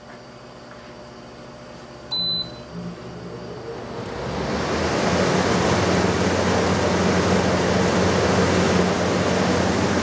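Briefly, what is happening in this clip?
Frigidaire FHWC253WB2 25,000 BTU window air conditioner switched on: a single beep from its control panel.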